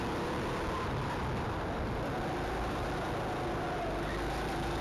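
Go-kart engine running as the kart drives the track: a steady drone with faint tones that drift slightly up and down in pitch.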